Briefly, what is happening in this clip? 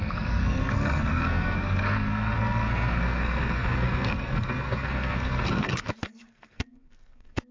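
RC race car heard from a camera mounted on it, running fast on asphalt: a steady motor and road noise whose pitch falls and rises with speed.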